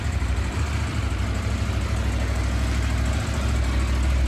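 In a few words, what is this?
motorcycle engine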